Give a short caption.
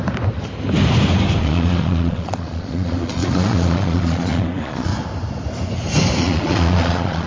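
Double-stack intermodal freight train's well cars rolling past close by: a loud steady rumble and clatter of steel wheels on the rail.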